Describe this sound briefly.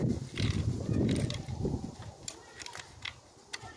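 Hard plastic clutch pedal bracket of a Volkswagen Golf being handled and pressed as a new clutch master cylinder is worked into it.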